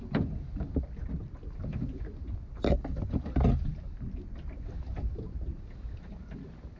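Wind buffeting the microphone over water lapping at a small boat, with two sharp knocks a little under a second apart midway.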